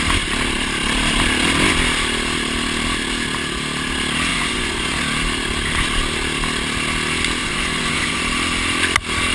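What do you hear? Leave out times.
Enduro motorcycle engine running on a rough forest trail, its pitch rising and falling as the throttle opens and closes.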